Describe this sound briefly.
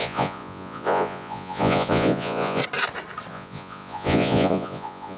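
Irregular rustling, scraping and knocking of cardboard as a cat paws and bats at a cardboard cutout and box.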